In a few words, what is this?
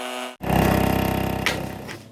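scroll saw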